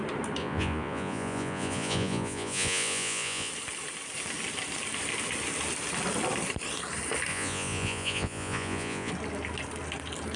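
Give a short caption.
Hot oil sizzling and mustard seeds crackling in an aluminium cooking pot.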